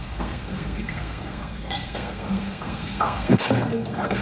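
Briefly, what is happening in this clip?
Metal spoon and kitchenware clinking and knocking against a metal saucepan and a ceramic bowl: irregular clinks.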